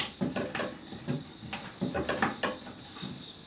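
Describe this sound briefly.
Irregular wooden clicks and knocks of dry, unglued chair spindles being twisted and worked by hand into their tight holes in the seat, to line up their flats. A steady high insect chirring runs underneath.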